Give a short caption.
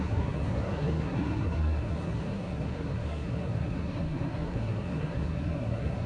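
Mercedes-Benz O 405 NH bus heard from inside the cabin while driving: its Mercedes M 447 hG CNG engine and ZF Ecomat automatic gearbox give a steady drone with a faint whine, with a few rattling clicks.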